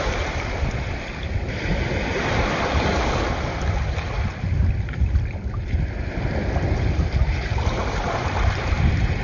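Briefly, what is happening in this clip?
Ocean waves breaking in a steady rhythm.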